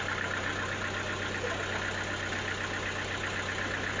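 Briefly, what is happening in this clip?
Band sawmill running steadily with no log in the cut, a continuous machine hum.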